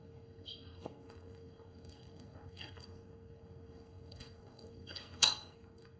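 Table knife cutting through a potato and egg omelette on a ceramic plate: faint scrapes and light clicks of the blade against the plate, with one sharper click near the end.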